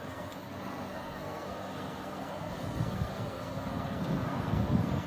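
Crawler bulldozer's diesel engine running and its tracks moving. About three seconds in it gets louder and rougher as the machine works at the edge of the bank.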